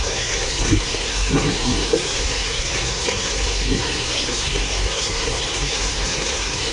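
Chicken pieces frying in hot oil in an aluminium pressure cooker, a steady sizzling hiss with no stirring.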